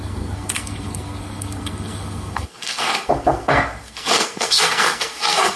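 A steady low hum with a single click, which cuts off abruptly partway through. It is followed by a run of knocks and rustles as a wooden interior door is opened and someone steps through it.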